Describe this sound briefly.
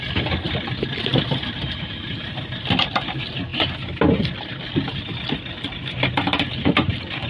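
Small fishing boat's engine running steadily at trolling speed, with a few scattered sharp knocks over it.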